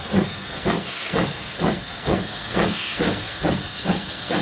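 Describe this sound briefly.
Steam locomotive No. 70013 'Oliver Cromwell', a two-cylinder BR Standard 'Britannia' Pacific, pulling away with a train. A steady steam hiss comes first.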